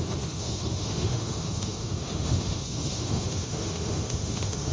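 Campfire of dry beech sticks burning, a steady low rush of flame with a few faint crackles.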